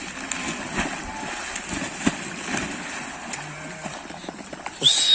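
Sheep leaping off a bank into a pond and swimming: a steady wash of splashing water with small knocks. About four and a half seconds in comes a loud, short, high whistle-like tone that slides down in pitch.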